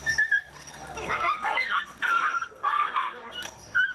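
Dutch Shepherd puppy barking and yipping in repeated short, high-pitched calls, excited by a plastic-bag lure it is chasing.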